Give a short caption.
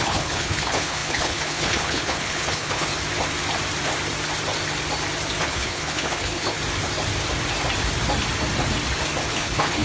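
Steady rain falling, an even hiss dotted with many small drop ticks, with a faint low hum underneath.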